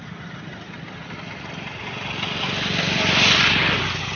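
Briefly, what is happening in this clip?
A motor vehicle's engine passing by.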